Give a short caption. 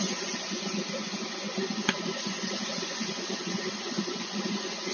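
Battered chicken pieces deep-frying in hot oil: a steady sizzle with scattered small crackles.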